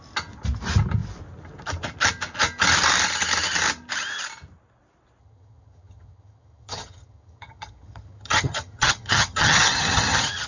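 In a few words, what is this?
power drill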